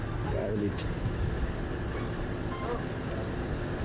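Steady low rumble of vehicles running nearby, with faint voices now and then and a single click about a second in.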